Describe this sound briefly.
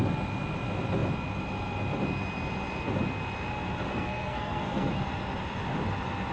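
Keio 8000 series train running, heard from inside the car. The whine of its Hitachi IGBT inverter and traction motors slowly rises in pitch as it gathers speed, over repeated knocks of the wheels on rail joints.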